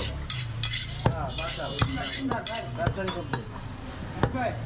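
A butcher's cleaver chopping goat meat on a wooden block: a string of sharp, irregular strikes, about one every half second to a second.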